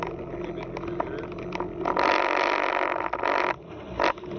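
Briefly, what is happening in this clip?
WaveRunner personal watercraft engine idling with a steady low hum.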